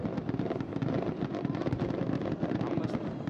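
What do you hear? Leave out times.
Aerial fireworks going off in a dense, continuous crackle of many rapid small pops, with sharper bangs among them, as green and gold stars burst.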